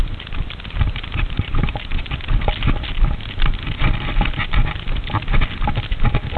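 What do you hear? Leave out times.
A runner's footsteps on a dirt and stony forest trail.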